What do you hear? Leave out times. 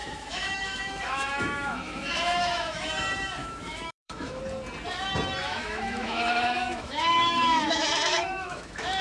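A flock of Aradi goats bleating over and over, many short, quavering calls overlapping.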